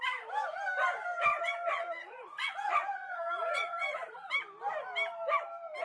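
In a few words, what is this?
dog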